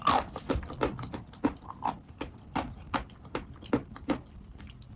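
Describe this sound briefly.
Chalk being bitten and chewed close to the microphone: a rapid run of sharp crunches and wet mouth clicks.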